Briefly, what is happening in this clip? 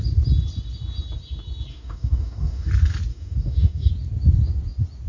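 Small birds chirping faintly over a low, uneven rumble on the microphone.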